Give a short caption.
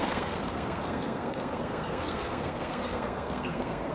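A flock of house sparrows at a seed feeder.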